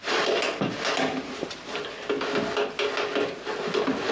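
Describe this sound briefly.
Plier-handled chain exhaust cutter being squeezed and rocked back and forth around a car's exhaust pipe, its cutting wheels biting into the metal: rapid metallic clicking and scraping.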